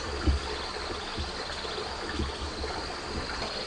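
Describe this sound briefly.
Water from a garden hose spraying and splashing onto soil and seedlings.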